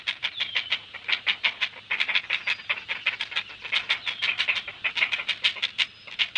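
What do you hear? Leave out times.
Great blue heron chicks giving their food-begging calls at a feeding.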